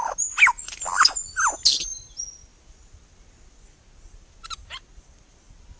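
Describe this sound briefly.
Lyrebird singing at close range.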